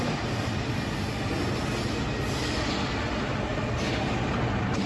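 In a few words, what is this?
boat hatch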